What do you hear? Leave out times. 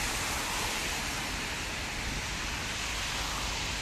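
Road traffic on a multi-lane road: a steady rush of tyre and engine noise, with cars swishing past.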